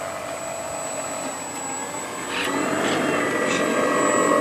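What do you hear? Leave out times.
Radio-controlled model airplane's motor and propeller running on the ground.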